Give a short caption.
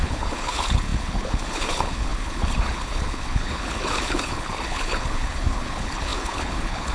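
River water flowing and lapping close by, with scattered small splashes over a steady low rumble.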